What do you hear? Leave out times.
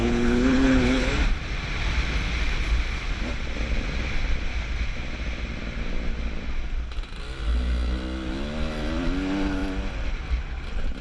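Beta Xtrainer 300 two-stroke enduro motorcycle engine revving up and dropping back again and again as the rider accelerates and shifts along a gravel trail, with a steady low wind rumble on the helmet microphone.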